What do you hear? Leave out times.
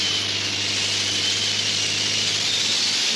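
Allison V12 aircraft engines of a multi-engine pulling tractor running steadily at idle.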